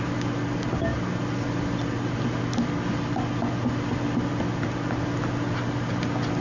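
A steady low machine hum with scattered light clicks and taps: one sharper click about half a second in and a short run of soft taps around the middle.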